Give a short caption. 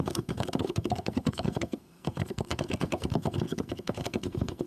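Continuous touch-typing on a custom mechanical keyboard with Cherry MX Silent Red switches: rapid, dense key presses with a soft, mushy sound and a few short pauses.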